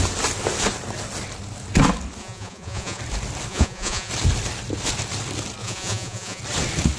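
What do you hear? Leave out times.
Plastic bag around a sneaker crinkling and rustling as it is handled close to the microphone.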